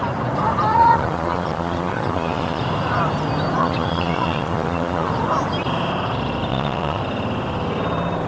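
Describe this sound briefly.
Geese honking now and then.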